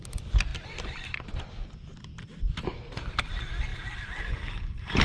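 Baitcasting reel being cranked on a retrieve: a faint whirr from the reel's gears with scattered clicks and handling knocks. A short loud rustling rush comes near the end.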